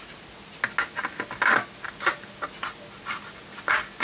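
A tissue rubbed in short wipes over a plastic display panel, then a few sharp clicks and knocks near the end as the recorder's black case cover is picked up and handled.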